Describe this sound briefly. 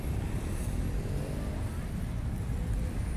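Steady rumble of road traffic from passing cars.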